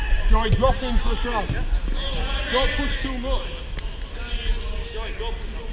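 Several men's voices talking and calling at a distance, overlapping through the whole stretch, with a single sharp knock right at the start.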